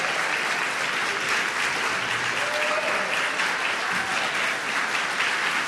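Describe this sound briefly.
Concert audience applauding steadily throughout, with a few short pitched calls or whoops rising above the clapping.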